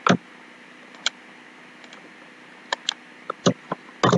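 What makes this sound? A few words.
computer keyboard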